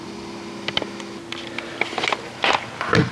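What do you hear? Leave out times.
Scattered clicks and light knocks of handling near a sealed cardboard hockey card box, getting busier and louder.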